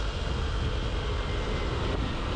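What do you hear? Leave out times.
Steady rumble of a motorcycle's engine and wind while riding along at road speed. A horn honks four short times.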